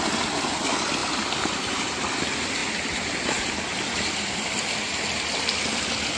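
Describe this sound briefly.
Small rocky forest creek running over stones, water trickling and splashing down a little cascade in a steady rush.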